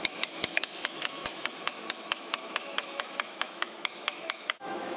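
Rapid, evenly spaced sharp taps, about four or five a second, from hand work on a large generator stator. They stop abruptly near the end.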